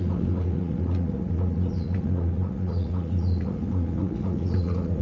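Tour boat's motor running with a steady low hum, with a scatter of faint short high chirps over it.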